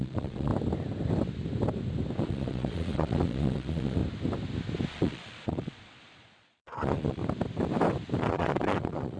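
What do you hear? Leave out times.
Storm wind gusting against the phone's microphone, a loud, low buffeting noise that swells and eases.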